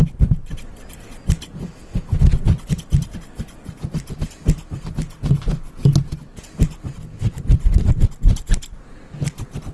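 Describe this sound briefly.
Barber's scissors snipping close to the microphone in quick runs of crisp clicks, mixed with scratching and occasional soft low thumps from handling around the mic.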